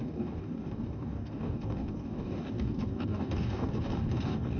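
Battery-powered mobility scooter rolling along cracked asphalt: steady road rumble from its small tyres, with many quick rattles and clicks from the scooter body, busier in the second half.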